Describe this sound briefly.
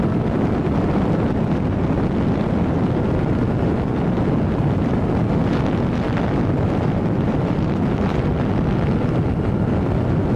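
Onboard sound of a Honda CB1000R motorcycle being ridden: its inline-four engine running steadily under heavy wind noise on the microphone.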